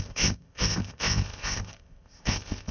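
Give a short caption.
Hand tools working metal on a car's gearbox and starter motor from underneath.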